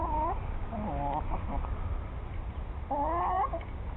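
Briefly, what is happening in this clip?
Chickens in a flock clucking, with several short separate calls.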